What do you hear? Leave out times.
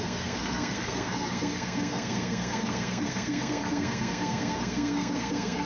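Aquarium filter running: a steady rush of moving water with a low, even pump hum underneath.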